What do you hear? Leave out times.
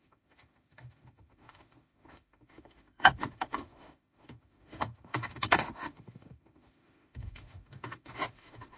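Irregular clicks, taps and rustles of a charging cable being pushed and fished through the centre console's plastic trim by hand, with a few louder knocks.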